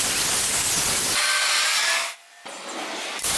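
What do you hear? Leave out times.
Ryobi PE1600 single-action (rotary) polisher running with a sponge buff against car door paint, a steady whirring hiss as the compound is worked into faded, chalky white paint.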